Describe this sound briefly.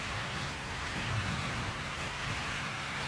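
Heavy rain falling steadily in a storm, a dense even hiss, with low rumbles of thunder swelling and fading underneath.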